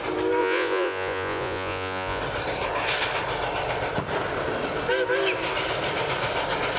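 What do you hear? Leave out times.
Durango & Silverton K-28 class 2-8-2 steam locomotive 473 working hard with a train, its exhaust beats growing steadily louder as it approaches.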